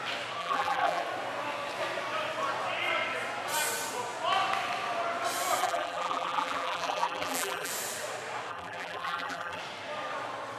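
Voices murmuring and echoing in a large hall, with a few sharp snaps and slaps, about two seconds apart, from two martial artists striking and stepping through a synchronized Tae Kwon Do form.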